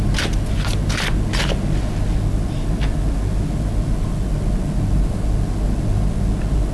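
A steady low hum, with several short sharp clicks in the first two seconds.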